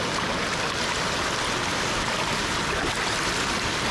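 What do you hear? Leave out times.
Ocean surf breaking and washing through shallow water, a steady rushing hiss of foam.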